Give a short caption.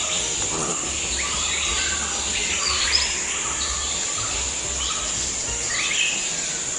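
Many birds chirping and trilling over a steady, high insect drone, with a low rumble underneath: a natural outdoor soundscape.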